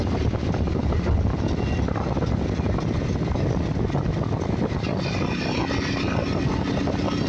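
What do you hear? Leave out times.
Passenger train running at speed over a railway bridge, heard from inside the carriage: a steady, loud rumble of wheels on rails and rushing air, with a few faint steady whining tones above it.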